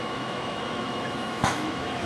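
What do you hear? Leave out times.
Robotic tube-bending cell running: a steady machine hum with faint steady whines.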